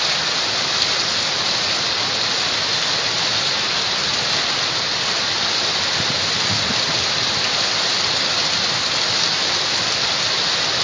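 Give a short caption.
Heavy typhoon rain pouring down steadily onto the street and roofs, a dense, even hiss that holds at one level throughout.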